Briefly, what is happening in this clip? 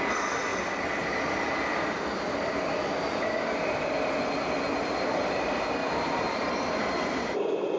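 Small electric motors and gearing whining over a dense mechanical running noise.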